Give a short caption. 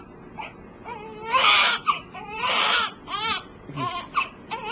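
Newborn baby crying.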